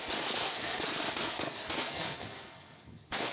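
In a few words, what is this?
firecracker string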